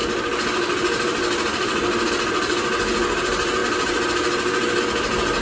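Home-movie film projector running with a steady mechanical whir that does not change.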